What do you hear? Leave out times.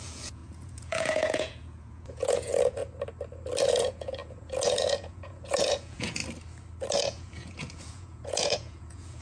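Glass marbles rolling and clicking against each other in the channels of a wooden cube marble run.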